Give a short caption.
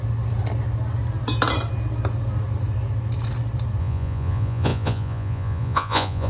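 Metal bowls and utensils clinking against a stainless steel stockpot a handful of times as ingredients are added to boiling water, over a steady low hum.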